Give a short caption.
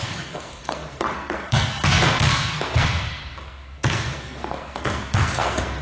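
Volleyballs being spiked and bouncing in a gym.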